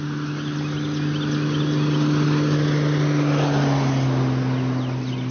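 A road vehicle drives past: its engine hum and tyre noise grow louder to a peak about three seconds in, the hum drops in pitch as it goes by, then it fades.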